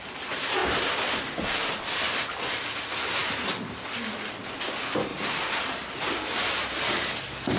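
Rustling and shuffling of people moving about close by, with one sharp click near the end.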